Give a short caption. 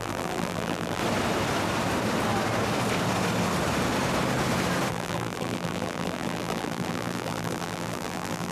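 Motorboat engines running amid wind and breaking surf.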